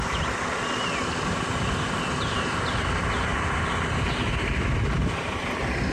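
Outdoor bushland ambience: wind rumbling irregularly on the microphone, with a few faint short bird chirps.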